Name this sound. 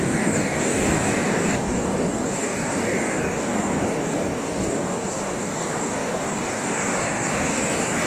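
ocean waves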